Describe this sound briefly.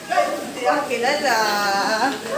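Indistinct voices of several people talking.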